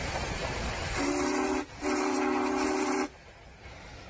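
Steam locomotive whistle blowing two blasts, a short one and then a longer one of about a second. It sounds a steady chord of several tones with a breathy hiss, over the low rumble of the passing train.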